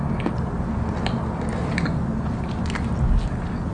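Close-up biting and chewing of a Little Debbie honey bun, with short wet mouth clicks about once a second over a steady low hum.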